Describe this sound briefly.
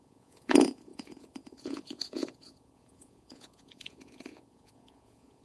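A tiny glass vial and a small clear plastic container being handled on a wooden tabletop: scattered clicks, taps and light scrapes.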